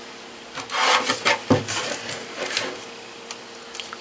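Plastic housing of an electric shower being handled and turned over, rubbing and scraping several times against the tabletop, followed by a few light clicks near the end.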